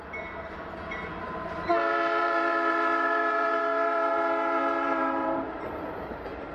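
Canadian Pacific diesel freight locomotive's multi-note air horn: the end of one blast right at the start, then one long blast about two seconds in, held for about three and a half seconds. Under it the train runs by, and the rumble fades away near the end.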